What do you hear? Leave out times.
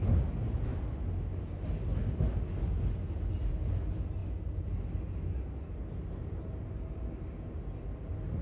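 Inside an R188 subway car running on elevated track: a steady rumble of wheels and running gear.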